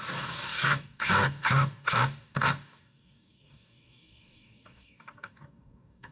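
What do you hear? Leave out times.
Cordless drill driving a screw into cedar boards.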